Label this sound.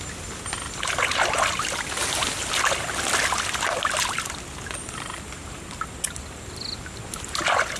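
water splashing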